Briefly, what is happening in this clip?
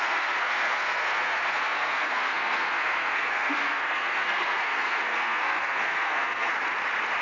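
Concert hall audience applauding loudly and steadily.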